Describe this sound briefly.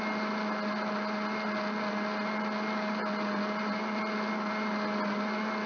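Electric blender running steadily, blending fruit and water: an even motor hum with a slightly wavering whine above it.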